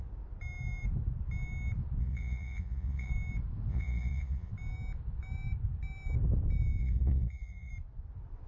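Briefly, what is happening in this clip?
Paragliding variometer sounding its climb tone.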